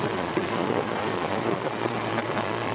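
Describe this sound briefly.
Outboard motor of a Zodiac inflatable boat running steadily under way.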